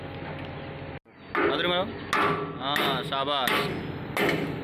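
Heavy hammer striking steel on a rotary drilling rig's mast joint, about five sharp metallic blows with a brief ring after each, knocking out a steel pivot pin.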